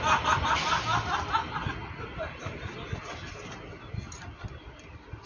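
Pulsing engine sound of a diesel railcar, about five beats a second, fading away over the first two seconds as it moves off. Then only faint background with a few light ticks.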